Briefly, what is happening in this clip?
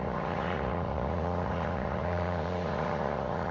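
Heavy earthmoving machinery's engine running at a steady speed.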